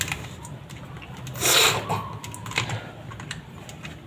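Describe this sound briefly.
Pliers clicking and snipping as electrical wires are cut and worked at a junction box: scattered sharp clicks.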